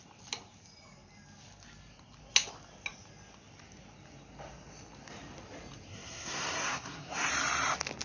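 A few light clicks of a spoon against a plate, then two short bursts of hissing noise near the end, the loudest sounds here, as a spoonful of food is put to the mouth and eaten.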